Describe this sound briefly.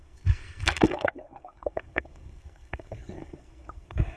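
Underwater sound through a diving camera: irregular knocks and clicks over gurgling water as a speared white seabass is handled on the spear line.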